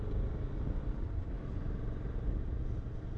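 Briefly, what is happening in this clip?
Motorcycle engine running at road speed with steady wind rush on the mic.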